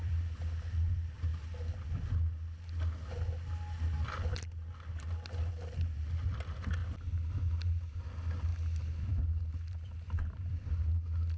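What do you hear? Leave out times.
Heavy wind buffeting on the microphone over the rush and spray of water past a fast-sailing F18 catamaran's hulls.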